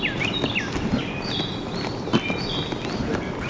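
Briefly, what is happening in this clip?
Footsteps on an asphalt path, with a few sharper taps, over birds chirping and whistling in the background.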